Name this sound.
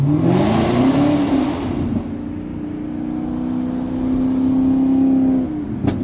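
car engine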